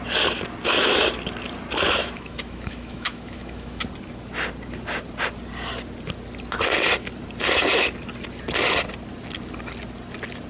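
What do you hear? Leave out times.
A person eating thick noodles close to the microphone: several short, loud bursts of slurping with quieter chewing between.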